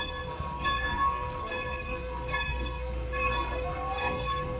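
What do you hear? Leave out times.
2-8-0 steam locomotive working.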